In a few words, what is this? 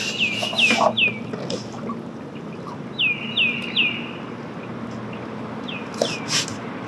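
bird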